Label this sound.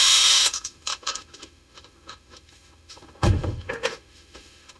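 cordless driver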